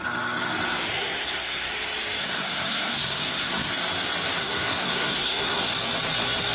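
Plunge-cut track saw starting up abruptly and running steadily as it is pushed along its guide rail, cutting through a sheet.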